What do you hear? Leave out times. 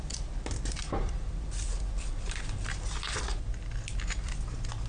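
Stickers being peeled off their plastic backing sheets and pressed onto a paper diary page: scattered crackles, crinkles and light taps.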